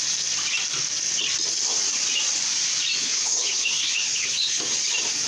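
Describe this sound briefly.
Chicken, tomatoes and spices sizzling in a pot on a gas flame, with scattered short scrapes as a metal spoon stirs them.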